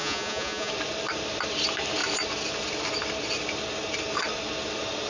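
Stainless steel mixing bowl being handled and tipped while dough is worked and scraped around inside it, giving a cluster of five sharp clinks and knocks about a second in and one more near the end, over a faint steady hum.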